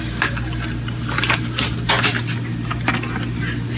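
Sterile latex gloves being pulled on and worked over the fingers: a few faint snaps and rustles, over a steady low electrical hum.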